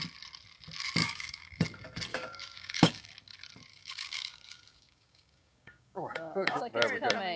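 Cocktail shaker stuck shut by a vacuum seal being knocked to break it open: a handful of sharp knocks and clinks, the loudest about two and a half seconds in. Voices come in near the end.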